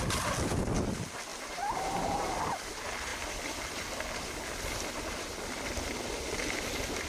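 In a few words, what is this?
skis on snow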